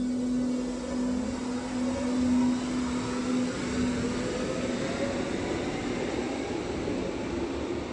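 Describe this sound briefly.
Berlin U-Bahn H01 electric train pulling out of an underground station.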